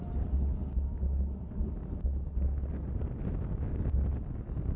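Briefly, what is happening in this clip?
Wind buffeting the microphone of a camera mounted on a racing bicycle at race speed: a loud, steady, low rumble with rushing noise over it.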